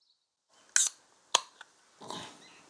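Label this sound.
beer can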